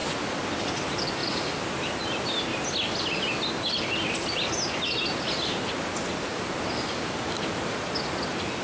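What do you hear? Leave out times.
Orchard oriole singing: scattered high chirps.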